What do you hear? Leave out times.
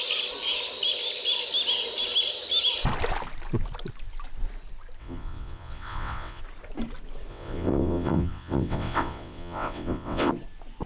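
Birds calling in quick series of high, repeated notes.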